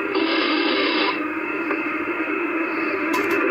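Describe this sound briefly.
Amateur radio transceiver's speaker giving steady band hiss as the tuning knob is turned across the band, with no station coming through.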